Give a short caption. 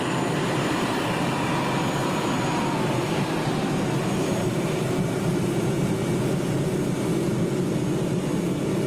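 Jet aircraft engine running steadily.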